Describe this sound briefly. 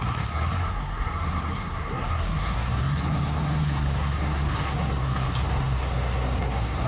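Diesel tractor engines of a Swaraj 744 FE and a Mahindra 575 DI running hard in the field.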